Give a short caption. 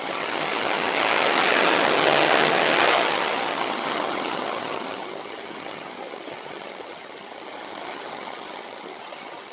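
Surf on a beach: waves breaking and washing in.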